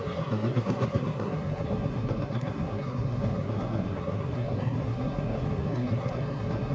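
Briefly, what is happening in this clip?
KC Bruiser 1250 roller mill, driven by a JCB Fastrac tractor, running steadily as it rolls barley and wheat. The sound is a loud, even machine noise with a constant whine over a low rumble.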